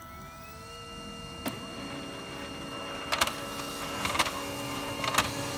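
Samsung SCX-4321 laser printer running a print job: its motor winds up, then runs steadily with a sharp clack about once a second as sheets are pulled through, and stops near the end. It is feeding several sheets together, the paper-jam and multi-sheet pick fault under repair.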